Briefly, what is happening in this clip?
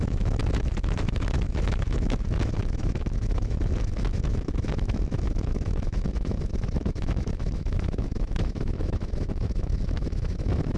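Wichawk open-cockpit biplane in flight: its engine running under heavy, steady wind buffeting on the microphone.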